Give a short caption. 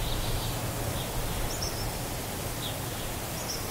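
Desert outdoor ambience.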